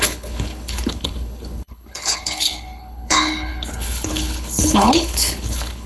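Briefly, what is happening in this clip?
Stainless steel mixing bowl clanking and scraping as raw chicken thighs are turned and rubbed with spices in it by a gloved hand.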